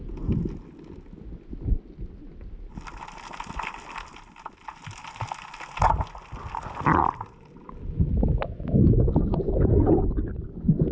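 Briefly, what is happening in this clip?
Underwater water noise on an action camera's housing as a diver swims: a steady low rumble and gurgling, broken by many small knocks and clicks.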